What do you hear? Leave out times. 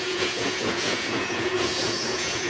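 Union Pacific coal train's cars rolling past: a steady noise of steel wheels on rail.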